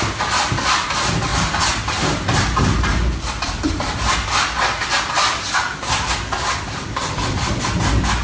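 Paintbrush rubbing against the painting's surface in quick, short, repeated strokes, faint and scratchy; the strokes stop near the end.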